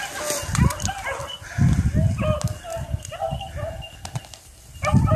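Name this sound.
hunting dog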